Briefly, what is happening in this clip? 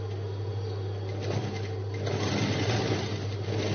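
Sewing machine motor humming steadily.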